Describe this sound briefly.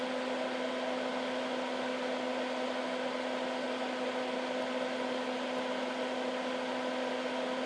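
Hakko soldering smoke absorber's fan running steadily: an even whirring hiss over a constant low hum.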